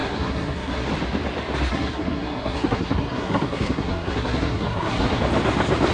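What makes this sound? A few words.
train horn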